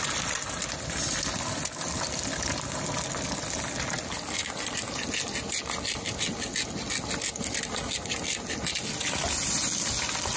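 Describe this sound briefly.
Eggs frying in a hot cast iron skillet.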